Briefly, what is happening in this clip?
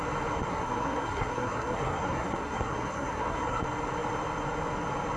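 Open mission-control voice loop between call-outs: a steady hiss with a low hum and a handful of sharp clicks at irregular intervals.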